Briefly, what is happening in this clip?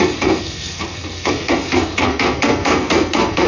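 Hand hammer striking a sheet-metal air dam on a car's front end.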